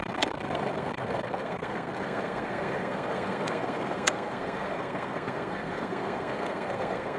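Steady road and wind noise heard inside a car's cabin at highway speed, with a few short, sharp clicks, the sharpest just past three and a half seconds in.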